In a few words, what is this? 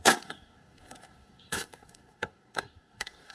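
shovel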